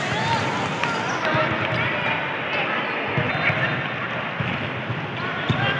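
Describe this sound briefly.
Volleyball being hit and bouncing on a hardwood gym floor, with players and spectators talking and shouting, all echoing in a large sports hall.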